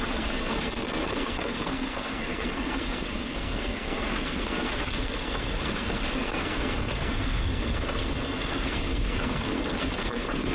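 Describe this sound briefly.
Yeti Ripmo full-suspension mountain bike descending dry, loose dirt singletrack at speed. The tyres roll over the dirt under a steady rush of wind on the microphone, with frequent rattles and clacks from the bike over bumps.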